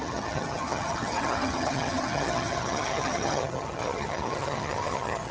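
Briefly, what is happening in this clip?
Motorcycle engines running behind racing bullock carts, over a steady wash of wind and road noise.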